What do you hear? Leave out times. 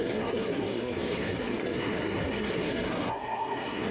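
Trams running on street track: a steady rumble and rattle of wheels on rails.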